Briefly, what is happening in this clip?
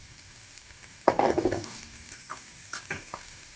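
Rice frying in a pan with a steady sizzle while it is stirred with a wooden spoon, the spoon scraping and tapping against the pan.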